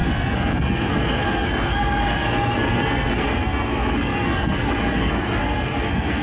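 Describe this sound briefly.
Toyo Rapid Railway commuter train running at speed between stations, heard from inside the car: a steady rumble of wheels on the rails, with a high whine that drifts slowly in pitch.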